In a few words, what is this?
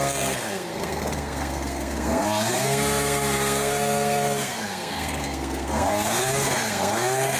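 brushcutter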